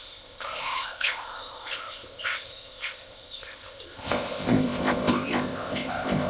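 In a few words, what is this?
rooster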